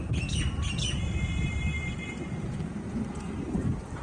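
Birds squawking and calling, with one held, ringing call about a second in, over a steady low rumble.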